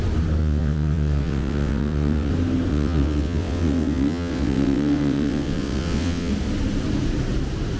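Road traffic: a motor vehicle's engine running close by with a steady low hum, its pitch rising a little in the middle. A light hiss runs underneath and swells briefly near the end.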